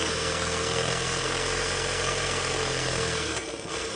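Industrial sewing machine running at speed with a steady hum, stitching along a narrow fabric strap. The stitching stops about three and a half seconds in.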